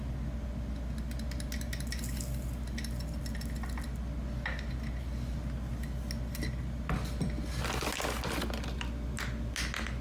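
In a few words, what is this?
food preparation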